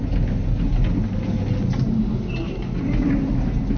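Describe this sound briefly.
Schindler lift's arrival chime ending on the lower note of a falling two-note chime.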